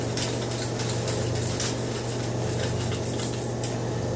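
Wooden pepper mill being twisted by hand, grinding peppercorns with a faint scratchy crackle, over a steady low hum.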